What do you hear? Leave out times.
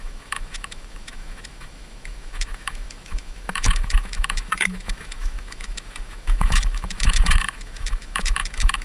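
Mountain bike rattling and clattering over rough trail.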